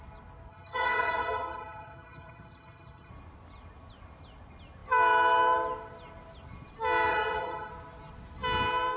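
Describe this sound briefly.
Diesel freight locomotive sounding its multi-note air horn in about ten blasts, among them a long, long, short, long grade-crossing signal.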